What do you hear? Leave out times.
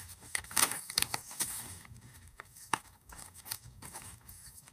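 Sheet of thin kami origami paper being folded and creased by hand: irregular rustling and crinkling with sharp crackles as folds are pressed flat.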